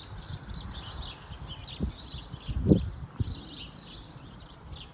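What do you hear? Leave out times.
A dense, continuous chorus of short high-pitched chirps over a faint low rumble.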